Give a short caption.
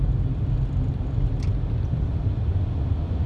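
Cockpit noise of a Dassault Falcon 8X on its takeoff run and lift-off: a steady low rumble from its three jet engines at takeoff power and the airframe, with a couple of sharp clicks.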